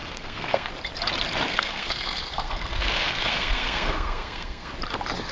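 Water being poured into a small cooking pot, a trickling pour that is heaviest for about a second past the halfway point, with a few light clicks of the pot and bottle.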